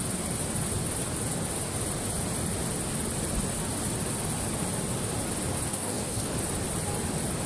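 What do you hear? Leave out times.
A steady, high-pitched chorus of insects trilling without a break.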